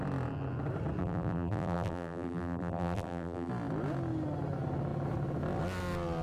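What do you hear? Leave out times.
Several motorcycle engines running at once.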